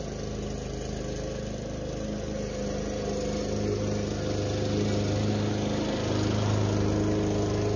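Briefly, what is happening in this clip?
Craftsman walk-behind gas lawn mower running steadily while cutting long grass. Its engine hum swells and eases several times as it is pushed back and forth.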